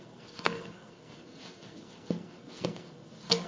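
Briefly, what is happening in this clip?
Wooden spoon stirring dry flour, sugar and sweet pumpkin powder in a glass mixing bowl, scraping and clicking against the glass.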